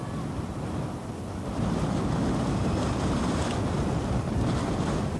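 Strong gusty wind rushing through bare trees and buffeting the microphone, growing louder about one and a half seconds in.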